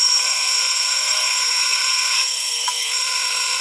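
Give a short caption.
Fabtec BF 30L Vario drilling-milling machine drilling a metal disc: the spindle motor's steady whine with the hiss of the twist drill cutting.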